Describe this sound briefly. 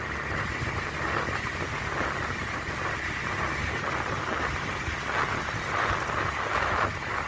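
A vehicle engine pulling away from a stop.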